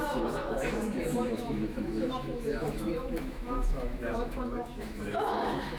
Apartment der Kunst, Munich - In the gallery
Walking in and outside the gallery space, Openning